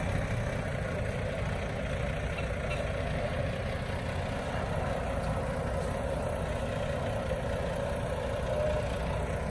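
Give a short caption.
Volvo B11R bus chassis's six-cylinder D11 diesel engine running steadily at low speed as the bare chassis moves slowly.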